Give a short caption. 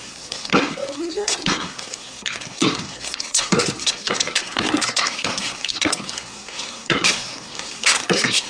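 Basketball dribbled on a concrete driveway: a long, uneven run of sharp bounces.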